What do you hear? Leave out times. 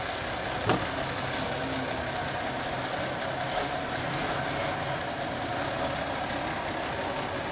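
Fire engine's diesel engine running steadily as the truck drives up and manoeuvres.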